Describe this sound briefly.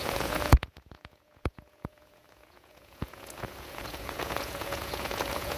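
Heavy, unbroken rain falling on the surface of a river, a dense steady patter of drops.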